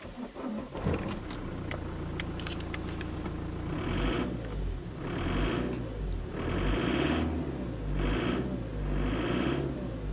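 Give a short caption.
Opel Vectra B 2.0 DTL four-cylinder turbodiesel started after a few clicks, idling.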